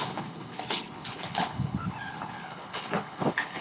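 A door clicks open at the start, followed by a few soft knocks and a faint, brief high-pitched squeak about two seconds in.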